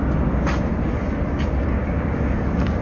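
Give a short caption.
Steady low background rumble and hiss, with a couple of faint clicks.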